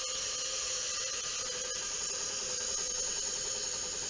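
Air Lift airbags on a Ford F-250's rear suspension venting air: a steady hiss with a high whine as the truck slowly squats back down.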